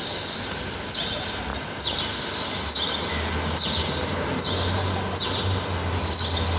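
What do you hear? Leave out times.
Outdoor ambience.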